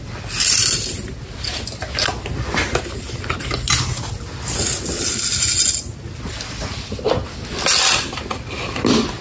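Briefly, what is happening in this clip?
Glitter, sequins and small confetti shaken and poured from plastic containers onto slime.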